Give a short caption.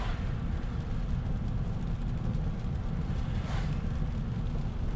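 Car interior road noise at highway speed on a wet road: a steady low rumble of engine and tyres with a hiss from the wet pavement.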